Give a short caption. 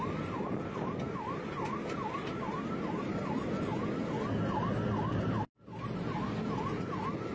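Ambulance siren sounding a fast yelp.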